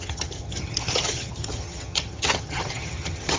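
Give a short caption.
Plastic shrink-wrap crinkling and tearing as it is pulled off a Blu-ray steelbook: scattered sharp crackles and rustles.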